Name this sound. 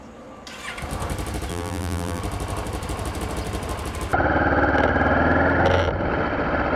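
motorcycle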